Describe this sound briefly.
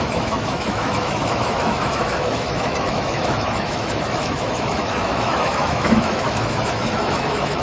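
Steady mechanical running noise of a jerrycan filling line and its slat-chain conveyor.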